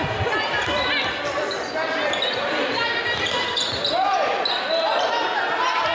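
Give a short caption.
Many overlapping voices of spectators and players, none clear enough to make out, echoing in a large gymnasium, with a basketball bouncing on the hardwood floor.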